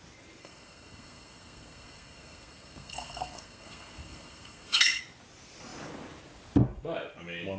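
Whisky being poured from a glass bottle into a small tasting glass, a faint trickle, then a sharp knock near the end as the bottle is set down on the wooden table. A man's voice follows briefly.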